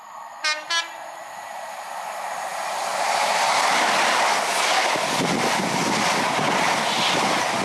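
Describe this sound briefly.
British passenger trains in turn sounding two-tone horns and passing.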